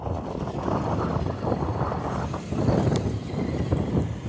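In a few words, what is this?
wind noise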